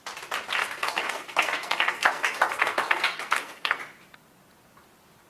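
Applause from a small group of people clapping for about four seconds, then stopping.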